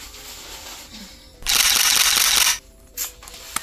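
A jacket zipper pulled up in one quick, noisy zip of about a second, with the fabric rustling. A single sharp click follows near the end.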